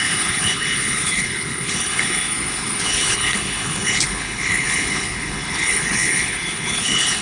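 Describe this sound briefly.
Spin motor of a miniature rate gyro running: a faint, steady high-pitched whine made of several steady tones.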